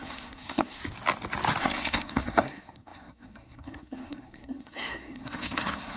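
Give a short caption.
Dog tearing wrapping paper and a cardboard gift box apart with its teeth and paws.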